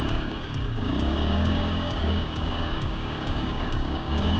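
Yamaha Raptor ATV's single-cylinder engine pulling away and revving up through its gears about a second in, then revving again near the end.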